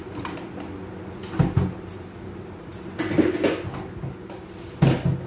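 Kitchen clatter: dishes and kitchenware knocked and handled at the counter, in three bursts: about one and a half seconds in, a cluster around the middle, and again near the end.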